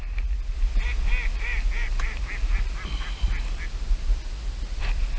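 A run of about a dozen short, nasal duck quacks at about four a second, loudest at first and fading toward the end.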